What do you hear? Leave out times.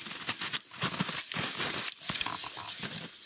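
Footsteps crunching through deep snow with brush and clothing rustling, in a run of separate scrunching bursts.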